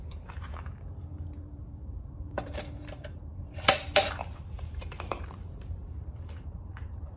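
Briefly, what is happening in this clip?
Metal hurricane lantern set down and handled on a slatted wooden table: a few light clicks and clinks.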